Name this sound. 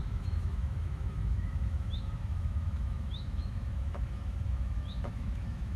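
bird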